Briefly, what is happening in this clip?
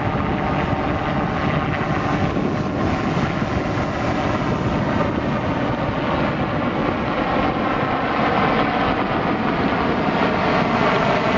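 Westland Sea King helicopter in flight, its twin Rolls-Royce Gnome turbine engines and rotors giving a continuous drone.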